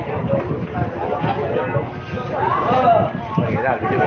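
People talking around the pool table, several voices overlapping in casual chatter.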